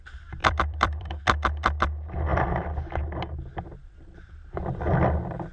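About seven sharp paintball-marker shots in quick, uneven succession, followed by two stretches of rustling and scraping.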